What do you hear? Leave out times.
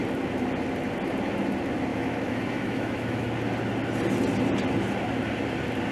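Steady running noise of a passenger train heard from inside the carriage as it travels at speed, the wheels rolling on the rails. A low hum comes and goes through it.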